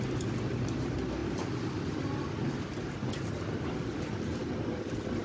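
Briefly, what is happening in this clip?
Steady low outdoor rumble of street traffic and wind on the microphone, with a few faint clicks.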